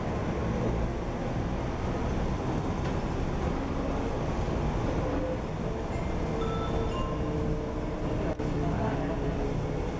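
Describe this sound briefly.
Volvo B12M bus's diesel engine and drivetrain heard from inside the cabin as the bus pulls away from a stop.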